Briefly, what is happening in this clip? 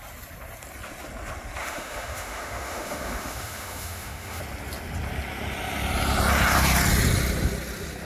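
Small Honda motorbike engine running, with wind buffeting the microphone.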